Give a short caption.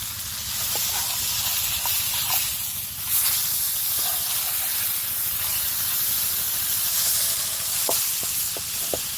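Fish frying in oil in a pan over a wood fire: a steady sizzle, with a few sharp clicks and scrapes as a metal spatula turns the fish.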